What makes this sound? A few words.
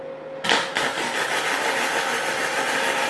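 welding arc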